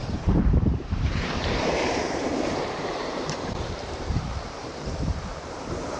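Small sea waves washing and hissing over shore rocks, with wind buffeting the microphone, hardest about half a second in.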